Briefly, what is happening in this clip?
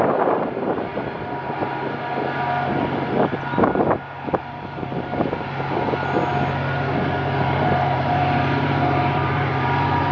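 EMD SD39 diesel locomotive hauling a container freight train, its engine a steady low drone with a higher whine above it, growing a little louder as the train approaches.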